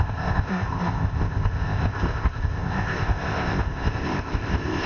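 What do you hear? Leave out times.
Yamaha FZ8 Fazer's inline-four engine running at road speed, with wind rush over the fairing.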